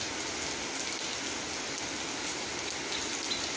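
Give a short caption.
Steady heavy rain falling on a paved courtyard, an even hiss of drops splashing on wet concrete.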